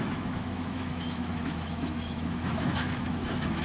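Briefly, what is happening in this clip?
XCMG XE215BR crawler excavator's diesel engine running steadily under load while the machine climbs onto a lowboy trailer, with a handful of loud metallic clanks from the steel tracks and undercarriage.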